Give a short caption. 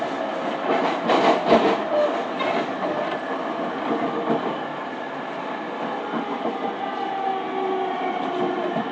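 Running noise from under the floor of an E231 series motor car with updated equipment, with the traction motor and inverter whine as several steady tones that slowly fall in pitch as the train slows.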